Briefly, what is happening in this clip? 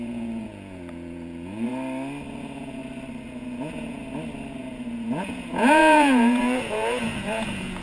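Stunt motorcycle engine, heard from a camera mounted on the bike, revved up and down continually as the rider works the throttle through tricks.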